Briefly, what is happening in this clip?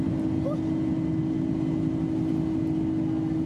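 Cabin noise of a Boeing 747-400 climbing just after takeoff: the steady drone of its four jet engines and the rush of air, with a constant low hum underneath.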